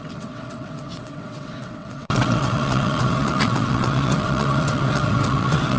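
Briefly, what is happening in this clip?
Metalworking workshop sounds in several short takes.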